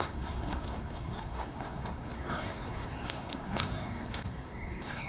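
Lop-eared rabbit nibbling a broccoli floret held in a hand: faint crunching, with a few sharp crisp crunches about half a second apart a little past the middle.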